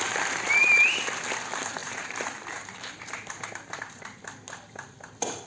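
Theatre audience applauding, the clapping thinning out and dying away to a few scattered claps. There is a brief high rising tone about a second in.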